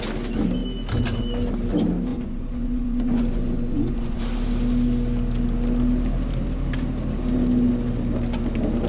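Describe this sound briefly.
Rear-loader garbage truck running its packer: the diesel engine and hydraulics run steadily while the blade sweeps and crushes trash in the hopper.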